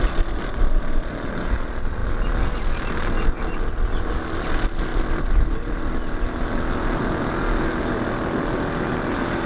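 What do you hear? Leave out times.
Radio-controlled steam speed boat running at speed on the water, its big burner and steam plant making a loud, steady rushing noise.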